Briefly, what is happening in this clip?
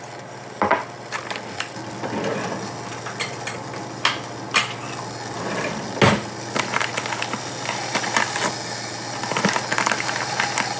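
Scattered clicks, knocks and light clinks of objects being handled, over a faint steady hum.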